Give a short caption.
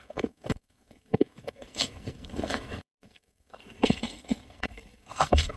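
Cardboard snack boxes and a plastic jug being handled and set down into a wire shopping cart: a run of separate sharp knocks and thuds with rustling in between.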